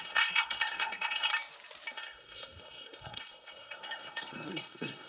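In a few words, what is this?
footsteps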